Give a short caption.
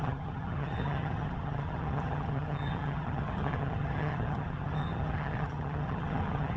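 Passenger elevator car travelling upward, heard from inside the cab as a steady low running rumble.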